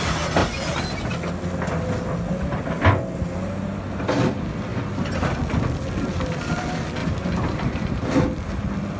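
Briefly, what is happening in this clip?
Komatsu crawler excavator at work: its diesel engine runs steadily under load while the bucket scrapes through gravel, with stones clattering and several sharp knocks.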